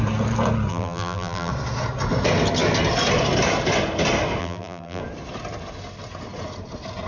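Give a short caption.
A pickup truck engine running.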